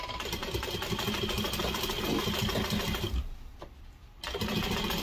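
Juki industrial sewing machine running, stitching long basting stitches through layered fabric and batting with a quick, even rhythm and a steady high whine. It stops for about a second around the middle, then starts stitching again.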